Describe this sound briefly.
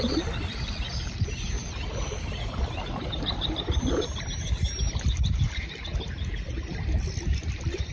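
Outdoor ambience of small animals calling: many short repeated chirps and trills over a low rumble.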